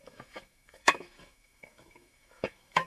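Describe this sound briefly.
Cooking gear being handled at a camp kitchen: about a dozen irregular sharp knocks and taps.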